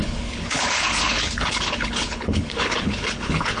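Close-up crunching and chewing of a garlic clove, a dense run of crisp crackles starting about a second in and thinning out later.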